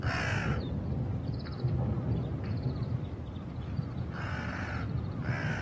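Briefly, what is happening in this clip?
A crow cawing in two bouts of harsh calls.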